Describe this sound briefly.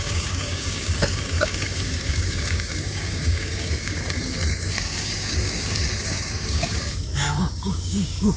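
Food sizzling in hot oil in a pan, steady throughout with small crackles, as it is stirred.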